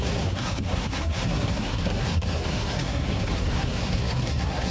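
Wind buffeting the microphone over the steady road and engine noise of a moving car, a loud, even rumble with no break.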